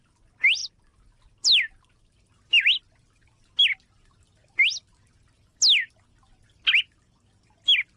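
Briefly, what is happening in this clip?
Red-cowled cardinal (galo de campina) calling.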